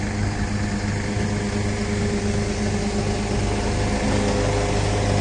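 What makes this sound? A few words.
machine hum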